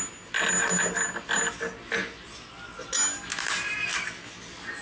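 Small machined steel parts of a corking machine clinking and knocking against each other and against the steel vise jaws as they are handled and set in place: a series of sharp metallic taps, several with a short ring.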